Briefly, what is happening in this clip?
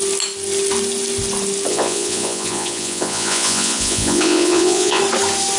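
Sliced garlic and fresh herbs sautéing in olive oil in a large pot at medium heat: a steady sizzle.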